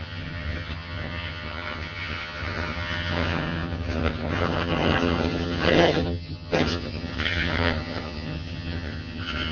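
Canyon Torque mountain bike rolling fast over a gravel path and grass, with wind rushing on the camera's microphone, growing louder as it speeds up. A single sharp knock comes about seven seconds in.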